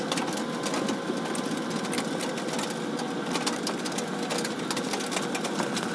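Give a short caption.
Hand tap cutting threads in a small metal bar held in a bench vise: a run of rapid faint clicks and ticks as the tap is turned and backed off, over a steady faint hum.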